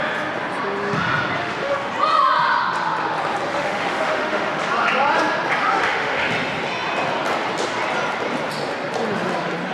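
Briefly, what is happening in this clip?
Indoor futsal game in an echoing gym: voices calling out.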